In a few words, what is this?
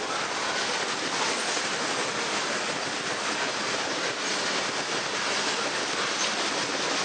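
freight train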